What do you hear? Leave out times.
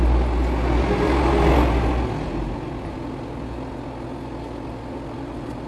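A road vehicle passing by.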